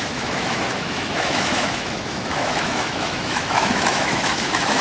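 A person wading through knee-deep creek water, legs sloshing and splashing, with a surge of splashing at each stride.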